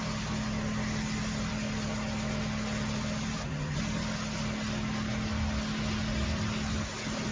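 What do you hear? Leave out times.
Pressure washer running.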